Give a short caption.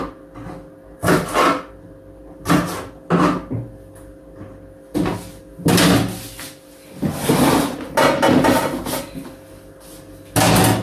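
Knife knocking on a cutting board in irregular clusters as green beans are trimmed and handled, with a few louder kitchen clatters. A faint steady hum runs underneath.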